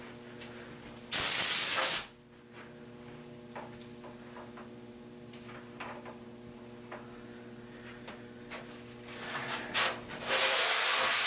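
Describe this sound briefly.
Hand sanding block scrubbed back and forth on a surfboard's foam bottom as channels are shaped.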